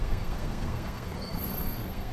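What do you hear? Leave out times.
Street traffic: a steady low rumble of passing cars and heavier vehicles.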